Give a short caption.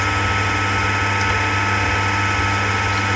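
Electric potter's wheel motor running at a steady, moderate speed: an even hum with higher whining tones, unchanged throughout, while a clay bowl is shaped on it.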